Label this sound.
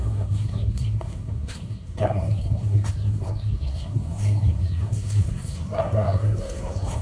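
animal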